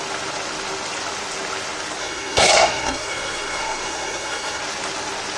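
Fish curry simmering in a non-stick kadai on a gas burner: a steady soft bubbling and sizzling hiss. A little under two and a half seconds in, one short, louder knock.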